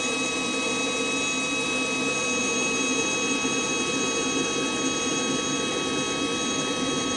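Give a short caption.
Launch fuel-injector flow tester running a full-flow test: its pump runs steadily at 4 bar while four motorcycle fuel injectors are held fully open, spraying test fluid into glass measuring cylinders. It makes an even hum with a thin steady whine over it.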